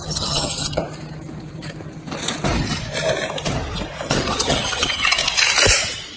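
Paper crinkling and rustling as a box of party crackers is opened and the crackers are handled, with scattered clicks and knocks, busiest a little over four and a half seconds in.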